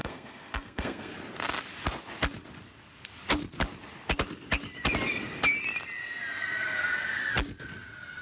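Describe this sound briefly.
Aerial fireworks going off in quick succession: many sharp bangs of bursting shells over a steady crackle.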